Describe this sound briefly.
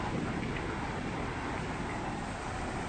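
A shallow mountain stream rushing over rocks and boulders, a steady wash of noise.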